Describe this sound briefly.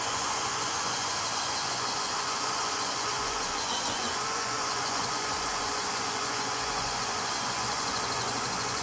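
Bosch GSB 185-LI 18 V cordless drill boring a hole with a 22 mm spade bit in angelim hardwood.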